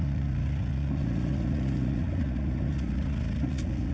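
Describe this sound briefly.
Honda Transalp XL750's 755 cc parallel-twin engine running under way, its note rising and falling with throttle changes, over steady wind and tyre noise on a gravel track.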